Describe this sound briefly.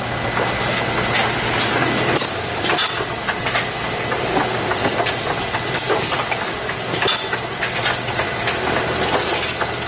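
A tray former/loader packaging machine running. There is a steady machine hum and frequent irregular clicks and clatters as the jars knock together on the conveyor and are pushed onto the tray, with occasional short hisses.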